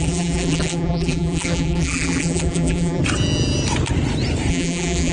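A boat's motor running with a steady low rumble, with a few sharp clicks and rattles over it.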